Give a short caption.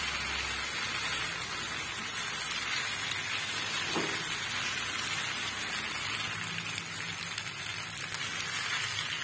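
Boiled macaroni frying and sizzling in a non-stick pan while a spatula stirs it through, with a steady hiss.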